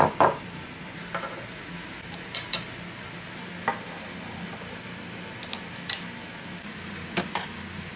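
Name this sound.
dishes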